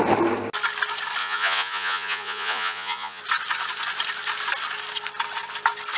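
Vinegar sloshing and rattling inside the International 400 tractor's rusty steel gas tank as the tank is shaken to loosen the rust: a dense, irregular scraping rattle that starts abruptly just under half a second in.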